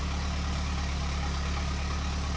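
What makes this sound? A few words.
tractor engine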